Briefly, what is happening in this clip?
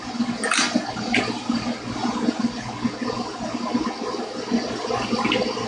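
Cloth polishing rag rubbing over a solid-body electric guitar's finish, a faint steady swishing.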